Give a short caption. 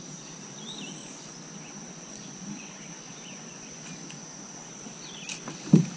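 Steady high-pitched insect drone from the riverside trees, with a few sharp clicks and faint bird chirps.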